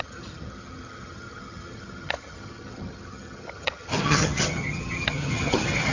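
Old Dover elevator arriving: a few faint clicks over near-quiet, then about four seconds in the sliding door opens with a low rumble and a faint steady whine.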